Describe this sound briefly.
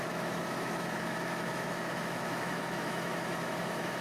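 Fire engine's engine running steadily.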